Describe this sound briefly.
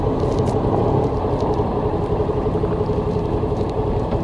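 Yamaha XSR700's parallel-twin engine running at low speed in slow traffic.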